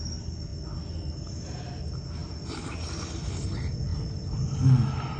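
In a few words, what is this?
human hum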